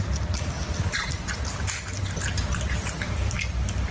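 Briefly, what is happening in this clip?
Puppy chewing and crunching a whole raw carrot, with irregular small crunches and clicks of teeth and a few louder bites, over a steady low hum.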